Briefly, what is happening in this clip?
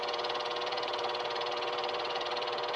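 Film projector running: a steady mechanical whir with a hum of several steady tones over hiss, unchanging throughout.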